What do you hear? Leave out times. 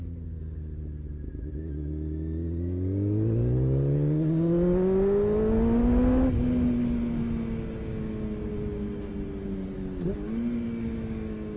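Honda CBR600 inline-four motorcycle engine, heard from the rider's seat. The engine note sinks as the bike slows.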